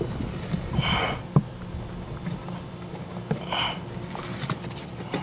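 Cabin air filter being pushed and slid into its plastic housing by hand, giving light clicks and scrapes. Two short breathy rushes come about a second in and again near four seconds, over a low steady hum.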